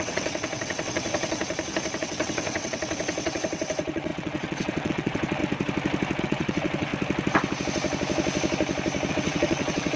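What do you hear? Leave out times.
Homemade table circular saw ripping coconut-wood planks, its motor running steadily under the cut.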